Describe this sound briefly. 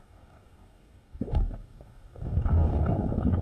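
A scuba diver breathing through a regulator underwater.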